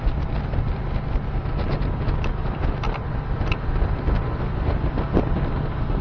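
Outboard motor running steadily on a boat under way, with heavy wind buffeting the microphone and a few sharp knocks.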